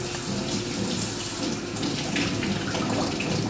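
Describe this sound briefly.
Kitchen faucet running steadily into a sink, the stream splashing over mushrooms held under it by hand and into a plastic bowl.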